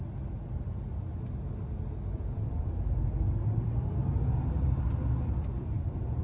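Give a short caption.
Volvo B11RT coach's six-cylinder diesel engine and road noise heard from inside the passenger cabin: a steady low rumble while the coach rolls slowly. It grows louder.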